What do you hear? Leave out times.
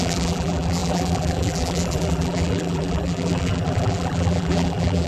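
Interior of a moving double-decker bus.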